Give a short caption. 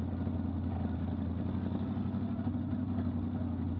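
Vintage modified race car's engine running steadily at low revs, heard from inside the cockpit, with a deep even drone and no revving.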